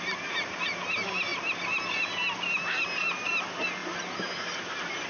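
A flock of gulls calling, many short cries repeating and overlapping, over a steady hiss of running water.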